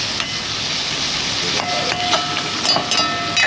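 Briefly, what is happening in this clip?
Food sizzling steadily as it fries in a hot pot.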